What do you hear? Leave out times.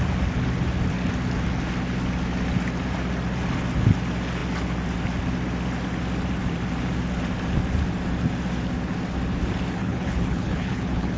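Boat engine running at a steady low drone.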